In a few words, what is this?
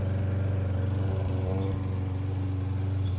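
engine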